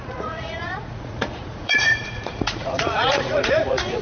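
Softball bat striking the pitched ball with a single sharp, ringing ping about halfway through. Several voices call out just after.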